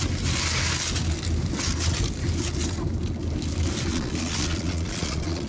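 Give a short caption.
Thin plastic bag rustling and crinkling in irregular handfuls as it is pulled back from a cardboard box, over a steady low rumble from the car.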